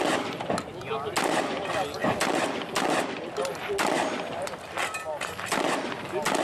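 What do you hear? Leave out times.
Gunfire from a competitor shooting a practical 3-gun stage: sharp shots fired in quick strings and pairs, spread through the whole run, with short pauses between strings.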